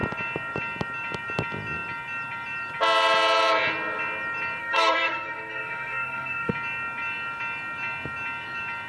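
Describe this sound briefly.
Train horn of an approaching Amtrak Capitol Corridor passenger train sounding three blasts: a short one, a longer one and a short one. A steady high ringing tone runs underneath.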